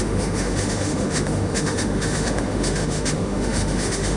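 Marker pen writing words on paper: a run of faint, quick scratching strokes.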